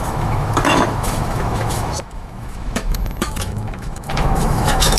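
A few scattered small metal clicks and clinks as screws are backed out with a screwdriver and a metal mounting bracket is lifted off an engine control unit's metal case.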